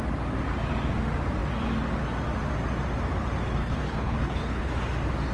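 Steady outdoor background noise, mostly a low rumble, with no distinct events.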